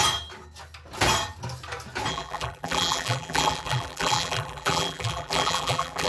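A rusted steel exhaust pipe being wrenched and twisted free from under a car, clanking and scraping against the underbody and its hanger in a run of sharp metallic knocks, some ringing briefly.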